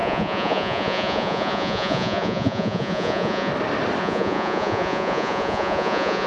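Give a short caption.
Airbus A380 jet engines passing close on approach and landing: a steady jet roar with a high whine that bends slowly in pitch.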